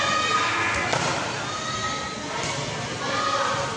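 Volleyball players and onlookers calling out during a rally, with two sharp thuds of the ball being struck about half a second and a second in.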